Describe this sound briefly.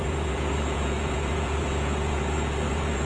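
Plastic film recycling milling machine running steadily, a constant loud motor drone with a thin high whine over it.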